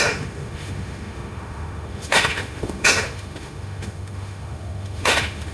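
Two sharp cracks of a wooden baseball bat hitting baseballs, each followed under a second later by a second, weaker knock; another such knock comes right at the start.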